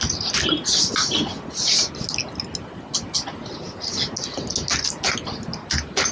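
Typing on a computer keyboard: irregular keystroke clicks as a command is entered.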